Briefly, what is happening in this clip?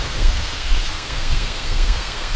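Steady hiss of light, continuous rain, with a low, uneven wind rumble on the microphone.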